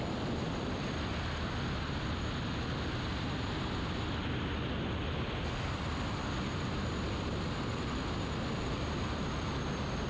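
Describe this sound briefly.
Unlimited hydroplane's turbine engine running at racing speed, a constant heavy noise with a thin, slightly wavering high whine. Dense rush of wind and water over the hull, heard from onboard the boat.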